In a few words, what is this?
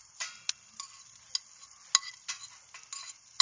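frying pan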